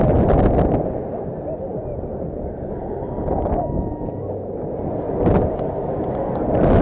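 Rushing air buffeting the microphone while riding a Booster fairground thrill ride, with a low rumble and a few short sharp sounds.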